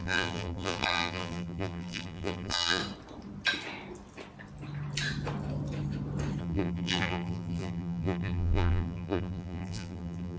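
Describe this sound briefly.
Close-up eating sounds: soft chewing and mouth clicks.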